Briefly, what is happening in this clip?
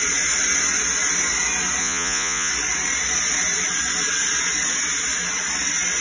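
Laser engraver ablating the steel of a Glock 17 slide: a steady hissing, crackling buzz over the constant rush of the fume extractor.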